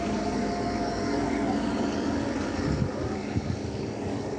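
A motor vehicle's engine running steadily nearby, with a couple of dull thumps about three seconds in.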